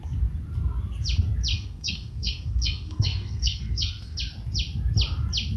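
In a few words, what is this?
chirping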